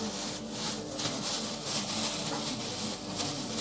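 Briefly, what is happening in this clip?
Thin plastic food-prep gloves crinkling and rubbing as hands work and roll raw meat paste into meatballs, over a steady hiss.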